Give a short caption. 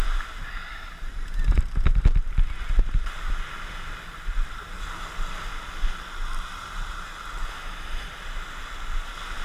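Small surf washing up the beach, with wind buffeting the microphone.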